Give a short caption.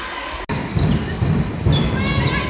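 Indoor handball game: the ball bouncing and thudding on the sports-hall floor amid players' footfalls, with high shouts from the players, all echoing in the large hall.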